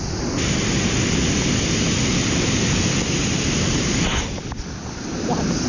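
Loud, steady rush of river water pouring over a low dam spillway and churning through the foamy tailwater, with wind noise on the microphone. It eases briefly a little past halfway.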